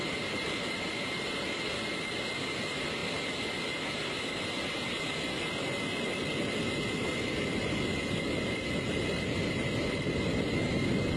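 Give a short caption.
Large Antonov cargo jet taking off, heard from under the fuselage: a steady rush of jet-engine and airflow noise with a thin high whine, slowly growing louder as the aircraft rolls and lifts off.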